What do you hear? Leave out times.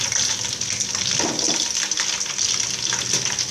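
Whole chicken frying in hot oil in a large aluminium pot, with a steady sizzle. Metal tongs turn the bird, clicking and scraping against the pot several times.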